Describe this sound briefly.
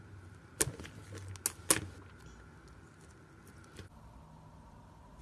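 Soft pink slime squeezed and poked by fingers, giving a series of sharp pops and clicks as air trapped in it bursts.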